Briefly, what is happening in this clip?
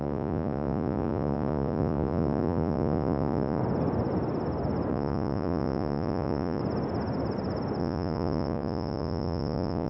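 Steady rushing noise of a mountain bike ride on a gravel trail: wind on the microphone mixed with tyres rolling on gravel.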